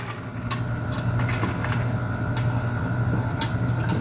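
A man drinking long gulps of iced tea from a large glass jar, with a few faint ticks of ice against the glass.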